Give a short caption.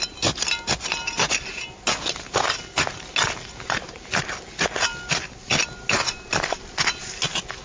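Small steel hand trowel scraping and striking dry, gravelly soil and stones.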